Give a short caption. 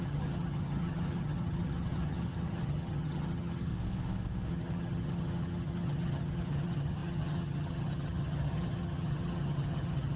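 1929 Ford Tri-Motor's three radial engines running steadily in level flight, a loud, even drone heard from inside the cockpit.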